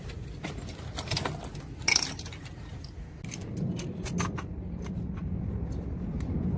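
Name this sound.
metal parts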